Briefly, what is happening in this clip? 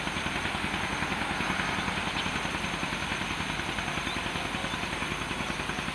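A small engine running steadily at an even idle with a fast regular pulse, with a few faint bird chirps over it.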